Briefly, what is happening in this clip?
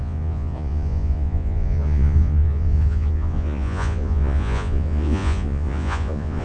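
Wind buffeting the microphone, a steady low rumble.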